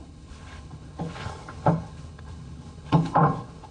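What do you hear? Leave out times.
A few short metallic clunks and knocks from a Classic Mini's rear suspension as the Hi-Lo adjuster, trumpet and knuckle joint are worked by hand to seat them.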